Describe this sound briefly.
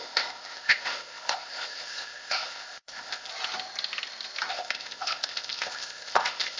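Corn fritters frying in hot oil in a wok.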